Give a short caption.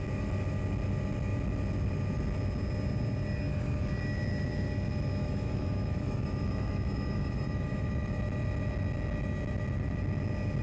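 Helicopter running in flight, heard from inside the cabin: a loud, steady drone with a steady high whine over it.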